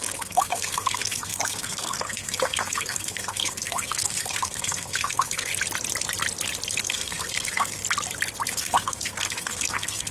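Water trickling over stones in a small garden-pond cascade: a steady hiss dotted with many quick, high droplet plinks.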